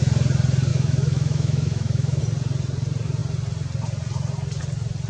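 Engine of a nearby motor vehicle running with a steady low hum that slowly fades. The sound cuts out abruptly near the end.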